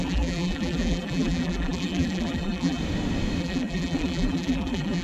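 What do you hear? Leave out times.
Freight train wagons rolling past on the rails with a steady rumble and a few thin high squealing tones above it, gradually easing off as the train slows to stop in a siding.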